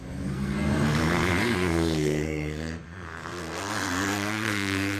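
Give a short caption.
Motocross dirt bike engine revving hard and easing off in three loud spells, the pitch climbing and falling with the throttle and gear changes, quieter between them.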